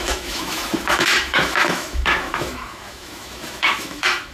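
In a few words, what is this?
hockey ball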